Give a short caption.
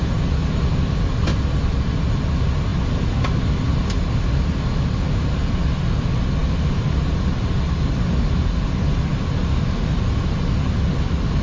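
Steady flight-deck noise of an Airbus A320: a low rumble under an even airflow hiss, with a faint steady tone and a few faint clicks.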